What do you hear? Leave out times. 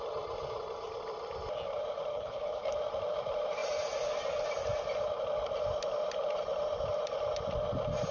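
Steady whine of the small electric motors in Huina radio-controlled toy construction vehicles, over scraping and crunching as the toy bulldozer's tracks work in sand against a log.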